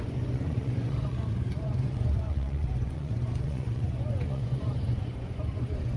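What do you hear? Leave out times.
A steady low engine rumble with indistinct voices talking over it.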